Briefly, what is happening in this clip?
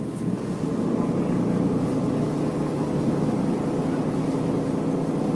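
Passenger ferry's engines running under way, a steady drone with a low hum and water and air rush.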